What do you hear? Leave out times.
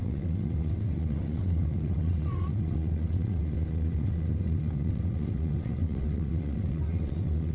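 Inside an airliner cabin: the steady low rumble of the jet engines and wheels as the aircraft taxis toward take-off, with a faint steady whine above it.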